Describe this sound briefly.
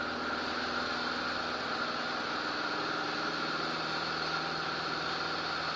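Zenair CH-300 light aircraft's piston engine and propeller, heard inside the cockpit. It runs at low power.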